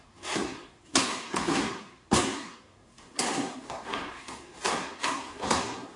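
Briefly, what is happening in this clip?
Casing panel of a Soprano laser machine being fitted back onto the cabinet: a string of irregular knocks and clacks as it is pushed and pressed into place.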